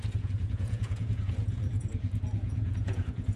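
ATV engine idling steadily, with a dog whining faintly a few times.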